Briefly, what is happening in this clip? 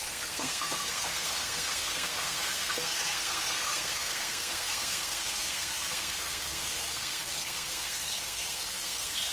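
Shower running steadily, a constant hiss of water spraying onto the bathtub floor and swirling down the drain.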